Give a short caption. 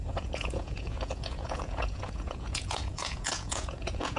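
Close-miked mouth sounds of a person chewing rice and egg curry eaten by hand.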